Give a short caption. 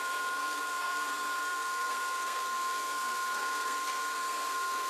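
A few faint knocks.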